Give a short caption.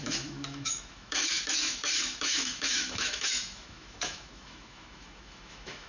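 Paintbrush scrubbing paint onto a canvas.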